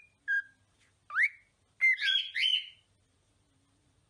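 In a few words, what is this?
cockatiel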